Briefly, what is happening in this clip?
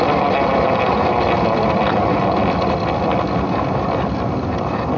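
Helicopter fitted with pontoons running steadily at speed.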